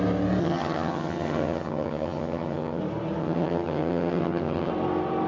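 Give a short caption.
Two cars at full throttle pulling away down a drag strip from a rolling start, one of them a 1000 hp Camaro ZL1 with a supercharged V8. The engine notes climb and drop back at each upshift.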